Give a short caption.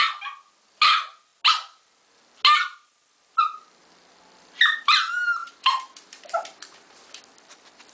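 A dog whining and yipping over and over, in short high-pitched cries.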